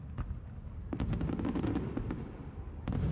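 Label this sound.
fireworks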